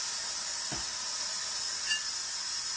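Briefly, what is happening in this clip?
A steady hiss.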